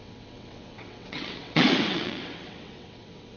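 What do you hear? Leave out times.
An aikido partner's breakfall.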